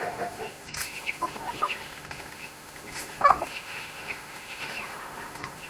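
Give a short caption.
Chickens, a hen with her chicks and young birds, feeding on grain scattered on concrete: scattered clucks and high chick peeps, with sharp clicks of beaks pecking at the ground.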